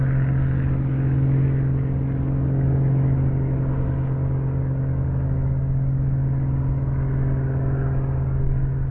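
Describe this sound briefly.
Van's RV-7 light aircraft's piston engine and propeller at full take-off power, a steady drone holding one pitch as the plane lifts off and climbs away.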